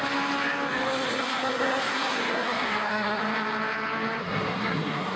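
Several racing truck engines running hard together, their overlapping pitches slowly rising and falling as the pack circulates.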